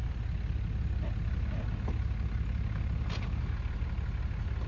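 Vehicle engine idling with a steady low rumble, and a short click about three seconds in.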